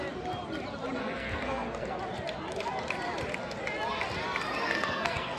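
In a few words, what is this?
crowd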